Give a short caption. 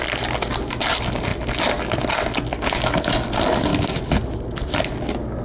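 Foil wrapper of a 2018 Panini Contenders Draft card pack being torn open and crinkled by hand.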